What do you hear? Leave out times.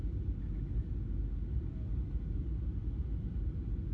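Boeing 737-700 cabin noise heard from a window seat beside the wing and engine on the descent to landing: a steady, loud, deep rumble of the CFM56 engines and rushing air, with faint steady whining tones above it.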